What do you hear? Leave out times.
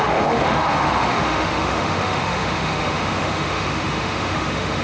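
Fire engine running at a fire scene, its engine and pump giving a steady low hum.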